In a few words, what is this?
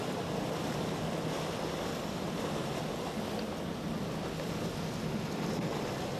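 outboard motor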